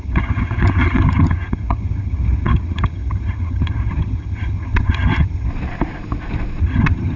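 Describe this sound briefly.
Wind buffeting an action camera's microphone in uneven gusts, with about seven sharp knocks scattered through.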